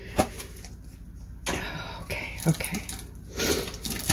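Packaging being handled and opened by hand: a light click, then from about one and a half seconds in, several stretches of crinkling and rustling with small clicks.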